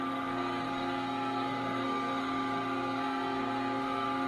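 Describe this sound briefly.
Homemade air-driven organ of plastic tubing sounding a sustained drone chord of many held tones.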